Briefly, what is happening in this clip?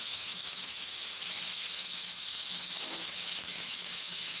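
Whole pointed gourds (parwal) sizzling steadily as they shallow-fry in hot oil in a nonstick kadai, turned now and then with a wooden spatula.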